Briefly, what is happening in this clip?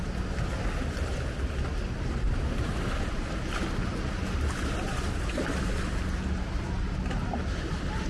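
Steady outdoor lakeside ambience: a low rumble with a faint engine-like hum through the first two-thirds, and a few light knocks.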